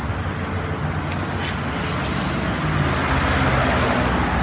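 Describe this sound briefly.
A motor vehicle passes on the street.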